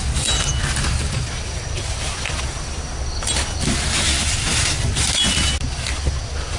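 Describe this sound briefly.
A small knife cutting squash vine tips and leaves rustling as the stems are handled.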